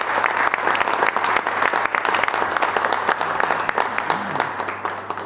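Seated audience applauding, a dense patter of many hands clapping that dies away over the last second or so.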